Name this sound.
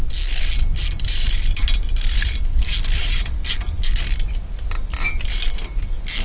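ratchet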